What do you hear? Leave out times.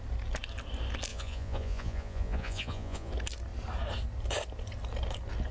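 Close-miked eating: chewing of sticky purple rice, with irregular sharp clicks of a metal spoon scraping and tapping inside a small tin can, over a steady low hum.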